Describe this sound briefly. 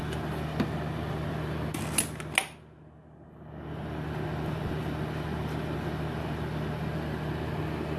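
A steady mechanical hum.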